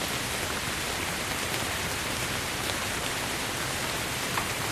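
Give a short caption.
Steady rain falling, an even hiss with a few louder single drops standing out.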